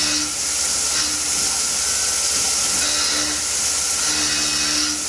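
Tormach PCNC 1100 CNC mill cutting 6061 aluminium with a 3/8-inch carbide end mill on a roughing pass, under flood coolant that sprays with a steady hiss. A low machine hum runs beneath it, and a second, higher tone comes and goes about every second as the cutter moves.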